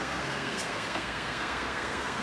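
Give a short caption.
Articulated diesel lorries and other road traffic driving past, their engines running with steady tyre and road noise.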